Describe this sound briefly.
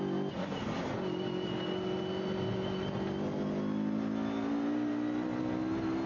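Alfa Romeo race car engine at full throttle. Its pitch climbs steadily through each gear and drops sharply at each upshift, several times.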